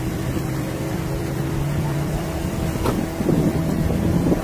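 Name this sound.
boat engine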